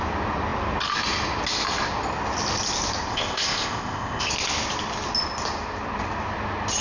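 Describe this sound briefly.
Footsteps crunching over shattered glass and debris.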